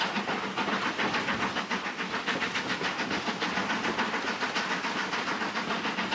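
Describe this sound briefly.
Steam train hauled by BR Standard Class 4 2-6-0 No.76084 running at speed, heard from an open coach window: a steady, loud rush of locomotive exhaust, wind and wheels on the rails.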